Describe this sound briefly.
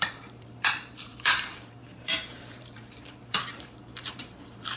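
Metal spoons and forks clinking and scraping against ceramic plates during a meal, in irregular sharp clicks.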